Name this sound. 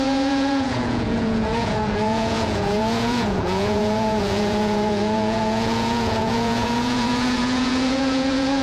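race car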